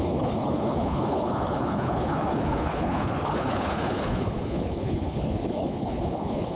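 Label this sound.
ocean waves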